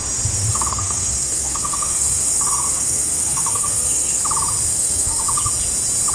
東富村, Guangfu Township - Next to the woods
Beside bamboo, Birdsong sound, Insects sound, Cicadas sound, Traffic Sound, Very hot weather
Zoom H2n MS+XY